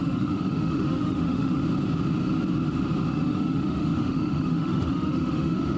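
Steady mechanical drone, loud and unbroken, with a constant thin whine above it.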